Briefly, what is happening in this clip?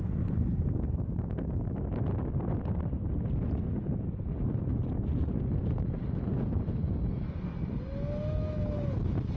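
Antonov An-225 Mriya's six turbofan engines on landing approach.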